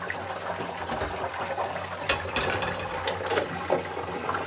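Electric deep fryer running noisily, which the cook says was acting up: a steady hiss and hum with scattered crackles.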